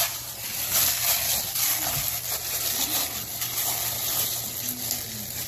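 Wet squishing and swishing of soaked sea moss being worked by a gloved hand in a bowl of water, in irregular strokes, with a short sharp click about five seconds in.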